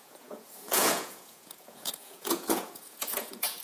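Car door and interior trim being handled: one sharp clunk about a second in, then several lighter clicks and taps.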